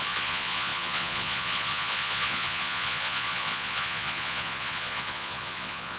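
Model train running on the track: a steady rushing hiss of wheels on rail with faint irregular clicks, fading in the last couple of seconds as the train moves away.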